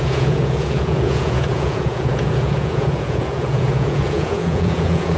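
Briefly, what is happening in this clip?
Wind buffeting the microphone aboard an inflatable boat at sea: a steady low rumble with the hiss of wind and water.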